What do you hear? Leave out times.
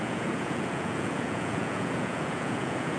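River water flowing, a steady, even rush with no breaks or changes.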